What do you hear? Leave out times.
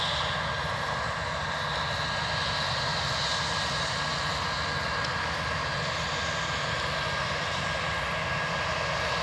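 Claas Lexion 780 combine harvester running while harvesting barley: a steady engine and threshing drone with a constant high whine over it.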